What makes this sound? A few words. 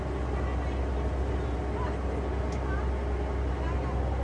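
boat engine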